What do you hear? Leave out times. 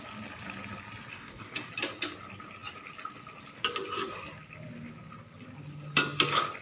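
A spatula scraping and knocking against a wok about a dozen times at irregular intervals as pieces of fish are stirred through a wet sauce.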